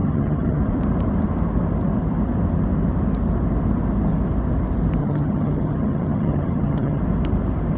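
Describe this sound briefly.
Steady low rumble of ship engines, unchanging throughout, with a faint hum above it.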